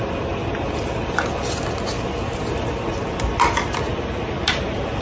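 A few light clicks and taps of small cups and craft supplies being handled on a table, over a steady low background hum.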